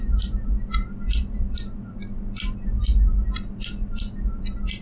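A Glorious Model D gaming mouse's buttons are pressed and released over and over, each giving a sharp click, in pairs about every second and a quarter. The owner says the button shells sound squeaky and hollow when they bottom out.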